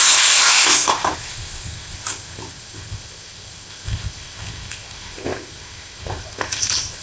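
Loud sizzle as boiled black gram dal hits a tempering of hot mustard oil in a kadai. It dies down within about a second and a half to a low hiss, with a few light clicks of stirring.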